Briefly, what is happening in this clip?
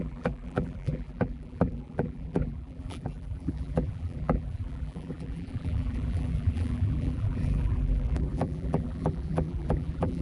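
Cleaver chopping grilled meat on a wooden chopping block.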